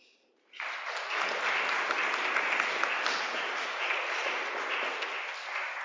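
Congregation applauding, beginning about half a second in after a brief silence and tapering off near the end.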